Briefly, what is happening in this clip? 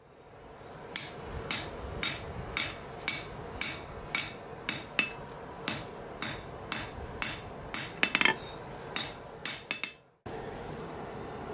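Hand hammer striking a red-hot steel bar on an anvil.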